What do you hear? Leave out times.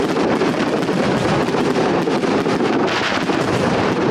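Aerial firework shells bursting in a loud, dense barrage, bangs overlapping with no gaps between them.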